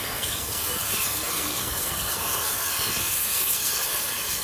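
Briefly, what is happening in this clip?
Gas torch flame hissing steadily as it heats a cracked cast-iron tractor transmission housing for flame-spray welding.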